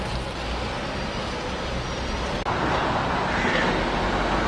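Town street traffic: cars and buses going by on wet roads, a steady hiss of tyre and engine noise. The sound breaks off briefly about two and a half seconds in, then a vehicle passes louder, peaking about three and a half seconds in.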